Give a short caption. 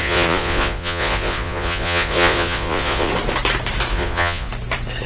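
Plastic bag of shredded cheese crinkling as it is handled and a hand digs into it for cheese.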